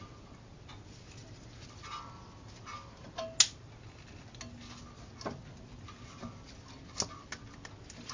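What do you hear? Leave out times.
Small metallic clicks and taps of a screwdriver prising at a brake caliper's pad wear-indicator plug.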